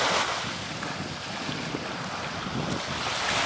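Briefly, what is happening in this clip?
Breeze blowing on the microphone in gusts, over small waves washing and draining on a shingle beach.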